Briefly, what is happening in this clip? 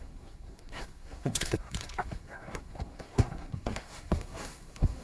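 Choppy water slapping against the hull of a fiberglass bass boat: irregular knocks and splashes over a low steady rumble.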